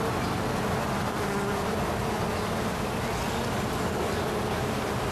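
Worker honeybees buzzing in an open hive: a steady, continuous colony hum.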